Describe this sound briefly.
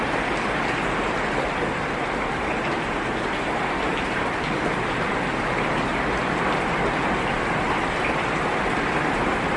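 Heavy rain falling steadily.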